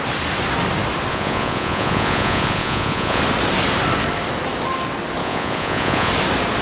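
Sea surf breaking and foaming in the shallows, washing right over the microphone at the waterline: a steady rush of water noise.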